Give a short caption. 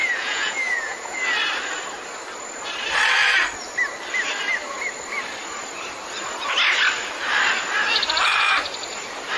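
Wild birds calling and chirping.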